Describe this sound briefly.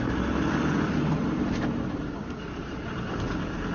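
Vehicle engine and road noise heard from inside the cab while driving through town traffic: a steady low rumble with a few small clicks and knocks.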